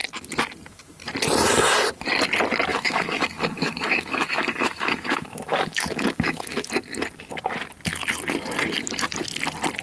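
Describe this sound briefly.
Close-miked eating of mala xiang guo.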